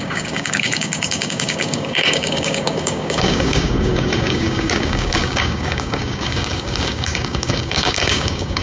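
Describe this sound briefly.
Wooden spoon stirring eggs, oats and chocolate powder in a ceramic bowl.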